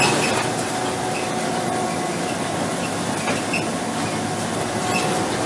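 Inside a 2010 Scania K270 city bus on the move: its rear-mounted diesel engine runs with a steady drone under road noise, with small high squeaks or rattles every second or so.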